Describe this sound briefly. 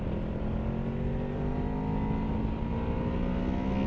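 Honda VFR800F's V4 engine pulling hard under acceleration.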